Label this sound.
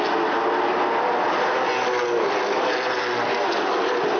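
race car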